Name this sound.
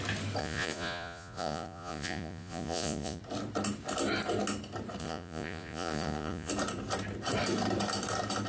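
faucet fittings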